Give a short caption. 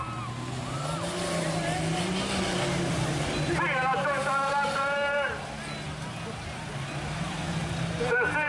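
A 4x4 truck's engine revving up and down in the mud, its pitch rising and falling over and over, under a man's voice talking over a loudspeaker.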